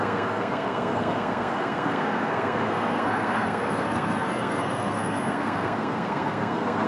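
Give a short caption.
Steady din of heavy construction machinery working, mixed with traffic noise, with a faint high-pitched beeping through much of it.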